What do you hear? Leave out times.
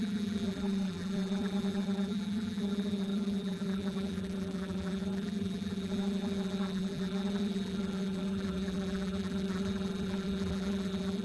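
FPV quadcopter's electric motors and propellers running with a steady hum, recorded by the keychain camera mounted on the craft.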